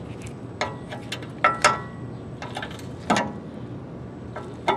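Needle-nose pliers working a steel cotter pin in a castellated ball-joint nut: a few irregular sharp metallic clicks. Two come close together about two seconds in, with a short metallic ring.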